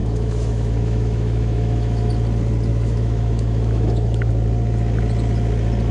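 An engine running steadily at an even speed, a low drone with a few faint clicks.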